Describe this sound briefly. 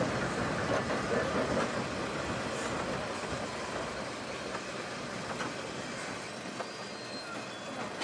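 Open crossbench electric tramcar of the Manx Electric Railway running on its rails.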